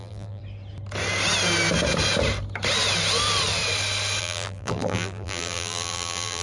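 Cordless drill-driver backing screws out of a metal bracket: three runs of motor whine, the pitch rising and falling with the trigger, with a few knocks between.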